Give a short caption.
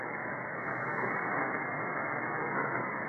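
Shortwave receiver in upper-sideband mode on 5616 kHz, a North Atlantic aeronautical HF channel, playing a steady hiss of static.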